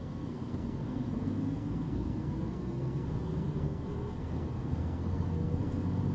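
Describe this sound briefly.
On-board running sound of a Nissan Diesel KC-UA460HSN city bus.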